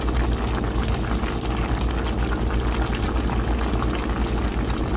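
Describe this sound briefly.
Pompano fish stewing in a pan of tomato, onion and green onion sauce, the sauce bubbling steadily with small pops.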